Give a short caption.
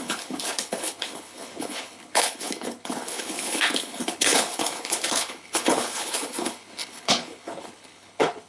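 Cardboard boxes being handled and opened, with crinkling packing paper.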